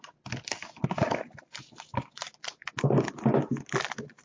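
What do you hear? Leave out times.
Foil wrapper of a trading card pack being torn open and crinkled by hand.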